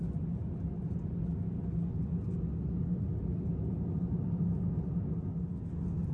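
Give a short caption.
Steady low drone of an Airbus A350-900 cabin in cruise: engine and airflow noise heard from a passenger seat.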